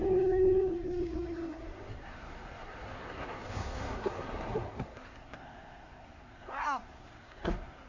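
A man's long howl, one held note that slides down in pitch and fades out about two seconds in. Near the end comes a short rising-and-falling cry, then a sharp knock.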